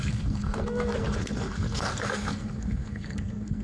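A hooked fish thrashing and splashing at the water's surface right beside the boat, several short splashes, over wind buffeting the microphone and a steady low hum.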